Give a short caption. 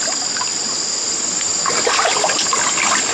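Shallow muddy water splashing and sloshing in irregular bursts as hands grope through it for fish.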